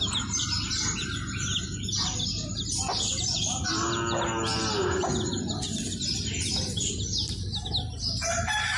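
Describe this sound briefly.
A brood of chicks peeping steadily with short high chirps.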